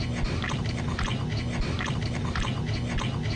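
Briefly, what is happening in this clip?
A man chewing gabagool (sliced capicola) with his mouth closed, the chews coming in a steady, even rhythm over a faint low hum.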